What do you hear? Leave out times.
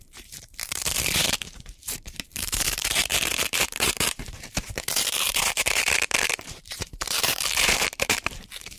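Velcro (hook-and-loop) circles pulled apart close to the microphone over and over.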